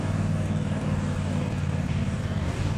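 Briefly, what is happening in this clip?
An engine idling steadily.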